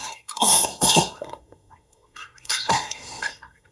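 A young child coughing in short sharp bursts: two close together about half a second in, and another a little before the end.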